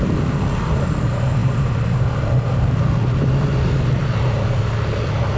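A vehicle's engine running steadily while travelling, a constant low drone with road noise.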